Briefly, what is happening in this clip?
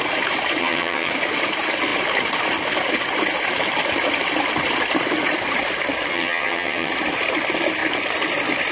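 Water running steadily into a koi pond from its inlet spillway, a continuous rushing and splashing.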